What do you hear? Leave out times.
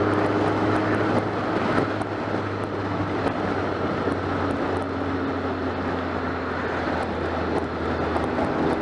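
BMW motorcycle engine running at a steady road speed under wind and road noise, its engine note coming up more clearly now and then before sinking back into the rush of air.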